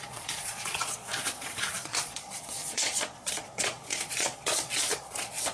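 A small deck of twelve playing cards being shuffled by hand: a quick run of card flicks and slaps that gets sharper and denser about halfway through.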